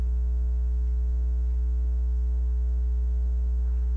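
Steady low electrical hum with evenly spaced overtones, mains hum on the recording, unchanging throughout.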